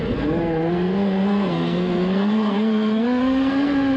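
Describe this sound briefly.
Onboard sound of a small open-wheel dirt-track race car's engine at racing speed. The engine note climbs on each straight and drops back into each turn, in a repeating lap rhythm, with the engines of nearby cars underneath.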